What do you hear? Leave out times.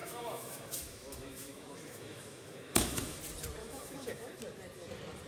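Judo bout on tatami mats.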